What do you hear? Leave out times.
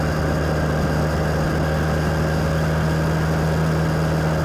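Suzuki DL650 V-Strom's V-twin engine running at a steady cruise.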